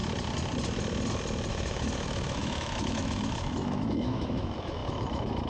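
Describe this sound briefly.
Beta enduro motorcycle's engine running at low revs under light throttle, uneven, with many short blips, heard close from the rider's own bike.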